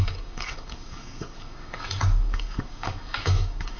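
Tarot cards being handled and dealt onto a table: scattered sharp card clicks and soft taps, the loudest about three and a half seconds in.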